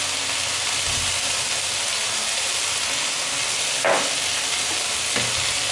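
Diced onion, garlic, celery and peppers sizzling steadily in hot olive oil in a frying pan, with a short knock a little past three and a half seconds in. Near the end a wooden spatula begins stirring the vegetables.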